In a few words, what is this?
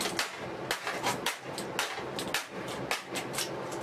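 plastic impacts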